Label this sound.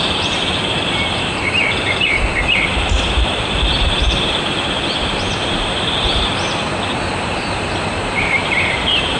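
birds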